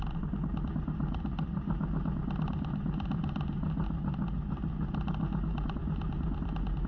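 Engine of a motorized outrigger boat (bangka) running steadily.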